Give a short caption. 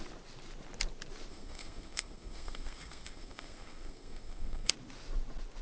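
Fixed-blade bushcraft knife carving shavings from a hard pine branch: irregular sharp cuts and snaps of the blade biting into the wood, about a dozen in all, over a low rumble.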